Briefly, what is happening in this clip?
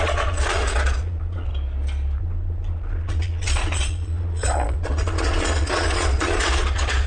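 Hand tools and metal parts clinking and rattling in three bursts, over a steady low hum.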